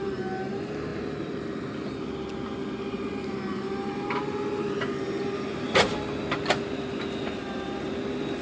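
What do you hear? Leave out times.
JCB backhoe loader's diesel engine running steadily under load while the backhoe digs earth.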